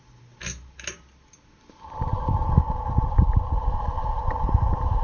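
Two sharp clicks about a second in. Then, from about two seconds in, a loud, steady rush with irregular low buffeting as the spinning ceiling fan's blades push air across the microphone.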